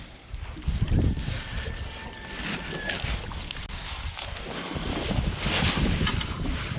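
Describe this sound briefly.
Wind rumbling unevenly on the microphone, with rustling of a jacket and small handling clicks as a caught bass and its crankbait are handled.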